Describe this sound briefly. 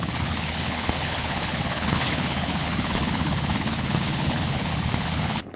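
MH-60S Seahawk helicopter running close by as it hovers over a ship's flight deck.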